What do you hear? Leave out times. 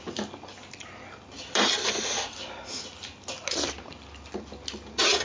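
A metal spoon clinking and scraping against a brass plate as food is scooped up, with several sharp clinks.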